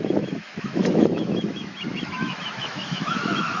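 Osprey calling: a rapid series of short, high whistled chirps, about five a second, starting about a second in.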